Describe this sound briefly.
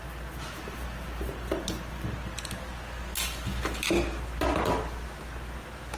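Scattered clicks, taps and clinks of a screwdriver, small metal bolts and the plastic housing of a KING-AIR KA-300AP air-line water separator against a hard tabletop as the unit is unbolted and taken apart. A handful of louder knocks stand out among them.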